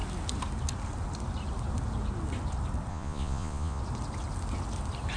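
Outdoor ambience: a steady low rumble with scattered faint clicks and crackles, and a brief rustle near the end.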